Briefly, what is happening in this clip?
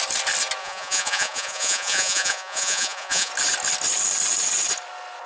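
Clattering and rattling of hoist chains, sheet metal and wood as a bare car body is lowered onto a wooden wheeled dolly.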